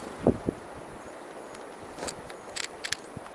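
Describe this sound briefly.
Varied tit pecking seeds out of a small metal cup: irregular sharp clicks and taps of beak and claws on the metal and seeds.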